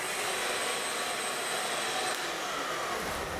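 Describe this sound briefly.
Power drywall sander with a vacuum attachment running while sanding dried joint compound on sheetrock, its motor giving a steady high whine over the rush of the vacuum.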